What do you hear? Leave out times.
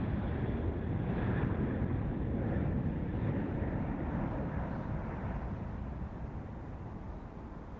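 A Boeing 737-800's two CFM56-7B turbofan engines at takeoff thrust during the takeoff roll.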